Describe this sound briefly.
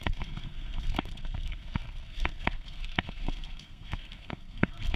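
Mountain bike riding fast down a dirt singletrack: tyres rolling on packed dirt with a steady low rumble, and frequent sharp rattles and knocks from the bike over bumps.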